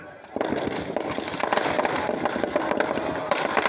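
Firecrackers inside a burning Ravana effigy going off in a rapid, dense crackle that starts about half a second in and keeps on.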